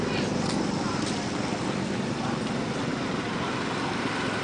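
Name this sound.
vehicle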